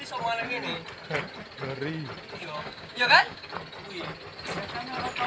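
Men talking and calling out to one another, with a short rising shout about three seconds in, over a faint steady low hum.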